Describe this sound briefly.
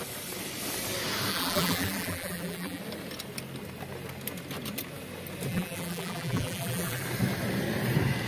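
A steady hiss of heavy rain and tyres on a wet road.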